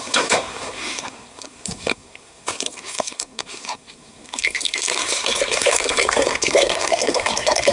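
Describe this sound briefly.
Clicks and knocks of an MSR stove's metal burner being fitted onto its gas canister.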